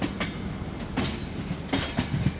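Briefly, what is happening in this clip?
Wheels of a moving passenger train's LHB coaches, heard from aboard, clattering over rail joints and yard pointwork.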